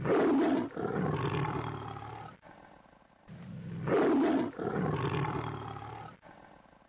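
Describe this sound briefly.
A big cat's roar.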